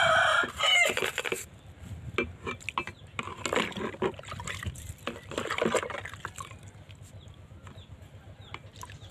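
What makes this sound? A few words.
scrub brush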